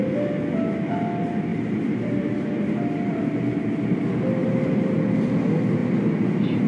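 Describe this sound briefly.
Automatic car wash running over the car, heard from inside it: cloth brushes scrubbing and water spraying and running down the glass, over a steady mechanical rumble.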